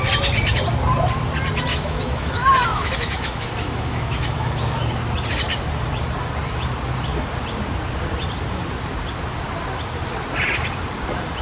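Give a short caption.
Mixed wild birds calling in the background.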